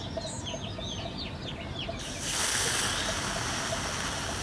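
Small birds chirping, then about two seconds in an aerosol can of freeze spray starts a long, steady hiss onto a diode, chilling it to test it. The cold is meant to make the suspect diode, which reads open when warm, conduct again and confirm it as the TV's intermittent fault.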